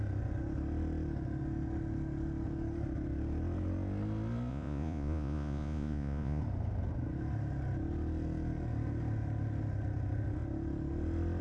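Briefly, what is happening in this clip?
Yamaha TT-R 230's air-cooled single-cylinder four-stroke engine running under way on a dirt track, its pitch rising and falling several times as the throttle is rolled on and off.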